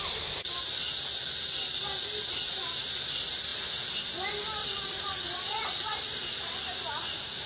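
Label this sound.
cicada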